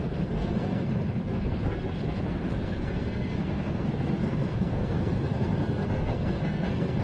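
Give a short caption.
Freight train of railway tank cars rolling past close by, the wheels clattering rhythmically over the rail joints. A steady rumble is overlaid with a wavering high ringing tone.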